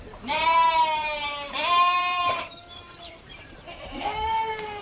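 Goat kids bleating: three long, high-pitched calls, two back to back near the start and a third about four seconds in.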